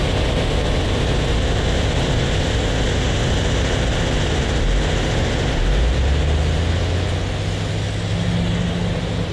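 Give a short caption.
Outdoor wind rumbling on the microphone over a steady engine drone.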